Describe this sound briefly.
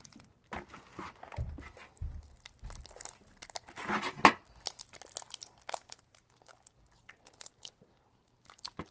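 Homemade glue-and-borax slime squeezed and kneaded by hand, giving irregular wet squelches and crackles with short pauses between them. The slime is still gloppy, not yet fully set.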